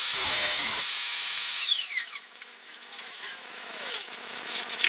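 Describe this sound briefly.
Wood pieces knocking and clicking as they are handled.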